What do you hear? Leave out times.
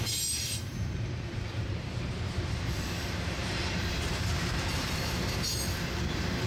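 Double-stack intermodal container train's well cars rolling past: a steady rumble of steel wheels on the rails, with a few brief high squeals.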